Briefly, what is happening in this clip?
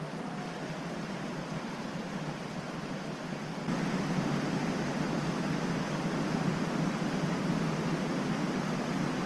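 Waterfalls of the Krka River, white water cascading over mossy rock steps, with a steady rushing roar.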